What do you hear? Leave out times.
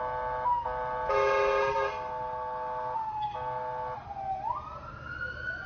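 Fire truck siren wailing in slow rising and falling sweeps, broken by groups of short, steady horn blasts.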